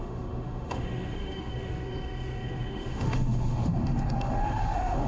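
Car driving, heard from inside the cabin through a dash cam, with steady road rumble. About a second in, a steady tone sounds for about two seconds. The noise then grows louder with a wavering squeal, and a loud bang hits right at the end.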